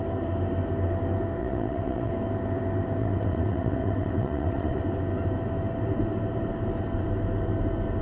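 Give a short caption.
Cabin noise of a Boeing 737-800 taxiing, its CFM56 turbofan engines near idle.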